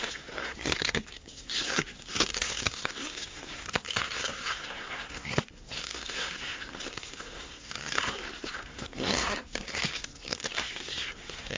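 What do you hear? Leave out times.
Bare hands squeezing and crushing blocks of gym chalk packed in cornstarch powder: dry, crumbly crunches in irregular bursts as the blocks break apart and the powder compresses.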